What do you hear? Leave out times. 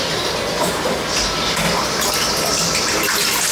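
Washing up at a kitchen sink: water running.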